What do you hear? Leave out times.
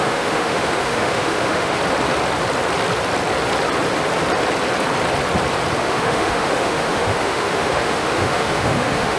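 Shallow river water rushing steadily over rocks and through the gaps between stone stepping stones.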